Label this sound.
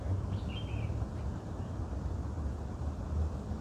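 bird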